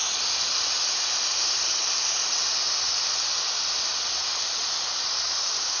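Steady hiss of compressed air escaping from a Taipan Veteran 2 PCP air rifle's air tube through its partly opened unfill (bleed) screw, as the tube is depressurised.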